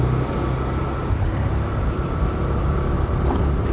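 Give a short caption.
TVS Raider 125's single-cylinder engine running steadily while the motorcycle is ridden at cruising speed, with wind and road noise over it.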